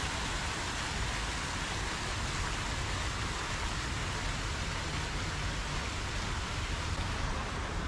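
Fountain jets splashing into a pool: a steady rushing hiss of falling water.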